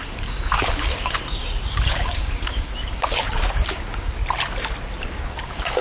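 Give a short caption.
Paddle strokes beside an inflatable kayak on calm water: irregular splashes and drips as the blades dip in and lift out.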